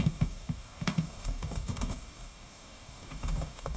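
Computer keyboard typing: scattered key clicks, a lull of about a second, then quicker typing near the end.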